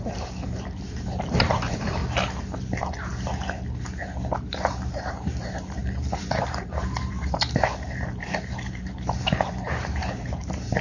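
Italian greyhound mother licking and cleaning her newborn puppy: faint, irregular wet licking and smacking sounds that come and go, over a steady low hum.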